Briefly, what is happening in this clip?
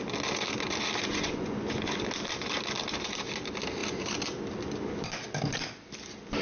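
Small scissors cutting through tracing paper: a fast run of snips and paper rustle.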